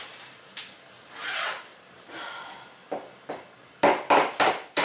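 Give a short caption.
An egg being tapped and cracked against a mixing bowl: scattered light taps and shell scraping.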